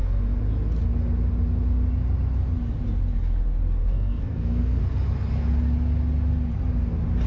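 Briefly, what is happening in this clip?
Engine of an open-top double-decker tour bus running, heard from the upper deck, with a steady low rumble.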